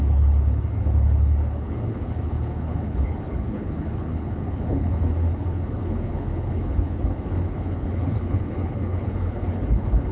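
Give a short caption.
JR Shikoku 1000 series diesel railcar pulling away and gathering speed, heard from behind the driver's cab.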